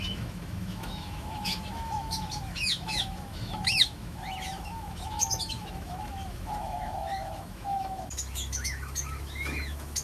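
Aviary birds at feeding: zebra finches giving short chirping calls throughout, and diamond doves feeding, with a run of low repeated cooing notes from about one to eight seconds in, and wings fluttering as birds land and shift about.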